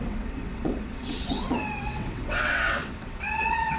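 Young children's high-pitched squeals and breathy giggles as they play, with two drawn-out squealing cries, one in the middle and one near the end.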